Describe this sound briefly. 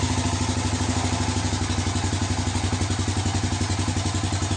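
Freshly rebuilt Honda Rancher 350 ATV single-cylinder four-stroke engine cranking and firing, choked by a hand held over the intake because the choke is stuck.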